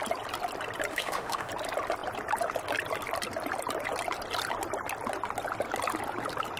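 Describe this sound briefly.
Shallow, ice-edged stream trickling and gurgling over rocks, a steady flow dense with small splashes.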